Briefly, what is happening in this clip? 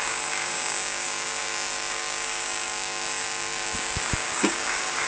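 Steady electrical buzz-hum from the hall's sound system, made of many evenly spaced tones.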